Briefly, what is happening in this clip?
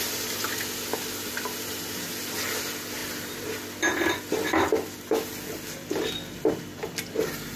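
A spoon stirring yogurt into a sizzling onion-tomato masala in a metal pot.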